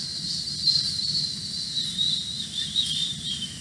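A woman's long, slow exhale through the mouth during a deep-breathing exercise: a soft, steady breathy hiss that fades out about three and a half seconds in.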